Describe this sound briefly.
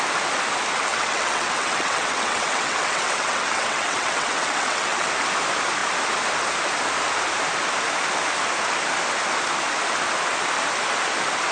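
Chehalis River floodwater rushing over a road and fields, a steady, even rush of moving water.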